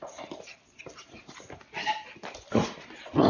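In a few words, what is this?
dog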